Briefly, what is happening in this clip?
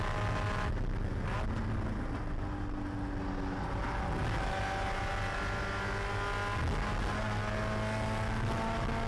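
Spec Miata's four-cylinder race engine pulling hard, heard from inside the cockpit. Its pitch climbs in long steady rises, broken off a few times for gear changes or lifts.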